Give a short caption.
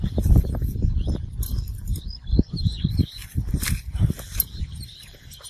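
Men's voices talking outdoors over a low rumble, with scattered small clicks and rustles from barbed wire being twisted and tied by hand onto a fence post.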